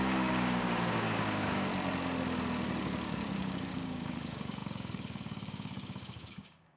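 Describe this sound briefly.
Yamaha Passola SA50's 49 cc two-stroke engine running.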